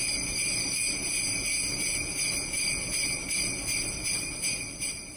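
Sleigh bells jingling in a steady shaken rhythm, about three shakes a second, fading out near the end.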